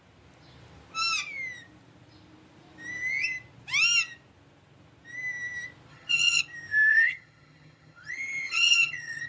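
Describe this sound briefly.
Indian ringneck parakeets giving repeated whistled calls: short notes that bend up and down around one pitch, coming in quick clusters.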